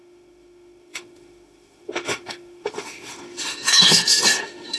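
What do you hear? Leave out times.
Drinking glass clinking and knocking several times.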